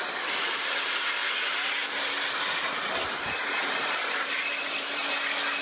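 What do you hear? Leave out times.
Vacuum cleaner switched on.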